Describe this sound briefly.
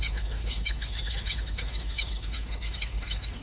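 Insects, crickets among them, calling together: a steady high-pitched trill with rapid, repeated chirping beneath it.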